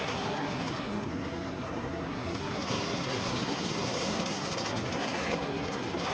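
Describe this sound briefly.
Heavy diesel engines of a Vögele asphalt paver and the dump truck feeding it, running steadily.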